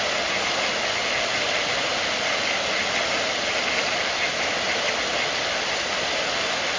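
Steady background noise with a faint, thin high tone running through it and no distinct events.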